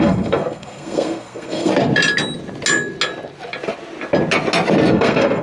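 Aluminium trailer loading ramp being handled at the tailgate: a string of metal knocks and clatter, with a few sharp clinks that ring briefly about one and a half to two and a half seconds in.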